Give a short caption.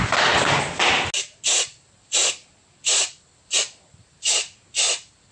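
Aerosol spray can hissing: a string of about eight short puffs.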